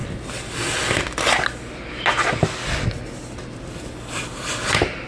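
Kinetic sand being pressed and cut by hand and with a plastic scraper: irregular soft crunches, scrapes and taps, the sharpest about a second in, over a steady low hum.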